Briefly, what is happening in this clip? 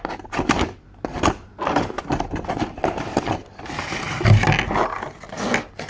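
Clear plastic twist fasteners being unscrewed and pulled out of a cardboard toy-box insert, with cardboard and paper rustling.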